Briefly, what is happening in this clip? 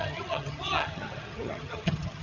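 Voices of footballers and spectators calling and shouting across an outdoor pitch during play, with a few sharp thumps of the ball being kicked.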